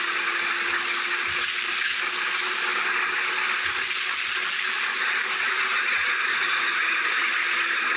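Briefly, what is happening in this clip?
Loud, steady rush of wind over the microphone of a Kawasaki Z750 ridden at speed, with the bike's inline-four engine holding a steady high-revving note underneath.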